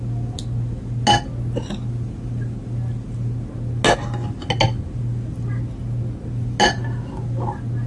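A metal spoon clinking against a ceramic soup bowl as it stirs a thick milk soup: four sharp clinks a few seconds apart, one of them doubled.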